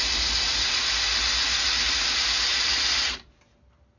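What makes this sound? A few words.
drill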